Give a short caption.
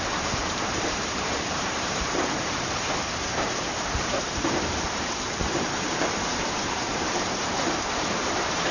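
Steady rain falling, an even hiss of rain that holds at the same level throughout.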